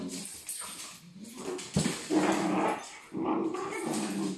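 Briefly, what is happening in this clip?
Two small dogs play-fighting, growling almost continuously in rough play, with short knocks and scuffles as they wrestle on the hard floor.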